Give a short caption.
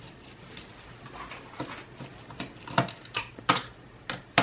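Scattered small clicks and light metal taps from a mini Phillips screwdriver and fingers working the screws that hold the shared CPU and graphics heatsink of a Dell Latitude E6540 laptop.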